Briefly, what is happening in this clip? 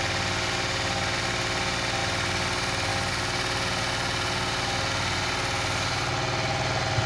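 Small bench belt sander running steadily while a steel knife blank, cut from an old concrete-cutting saw blade, is ground freehand against the belt to put an edge on it.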